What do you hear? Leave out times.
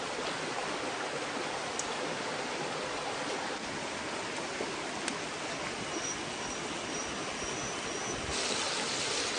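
Snails and chilies simmering in a clay pan over a wood fire.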